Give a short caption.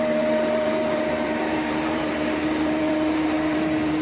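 ŻEFAM DSXB-50 surface planer (jointer) switched on.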